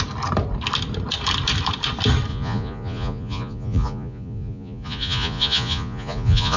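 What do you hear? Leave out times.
An Australian Shepherd gobbling dry kibble from a slow-feeder bowl: rapid crunching, with pellets clattering against the bowl.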